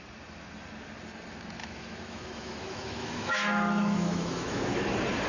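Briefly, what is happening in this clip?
Tour bus passing close by.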